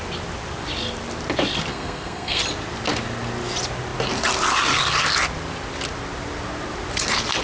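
Knife and hands working a skinned catfish on a plastic folding table: a few sharp taps and clicks, with a scraping, tearing rustle lasting about a second around the middle.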